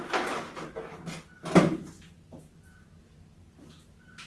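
Rats scrabbling and bumping about inside a glass box trap: a run of scratchy rustles and knocks in the first two seconds, the loudest knock just before two seconds in, then a few faint scrapes.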